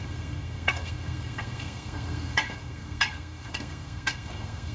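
A metal spoon clinks and scrapes against a metal pot as chicken pieces and potatoes are stirred, in irregular sharp knocks. A steady sizzle of the chicken frying in its own fat runs underneath.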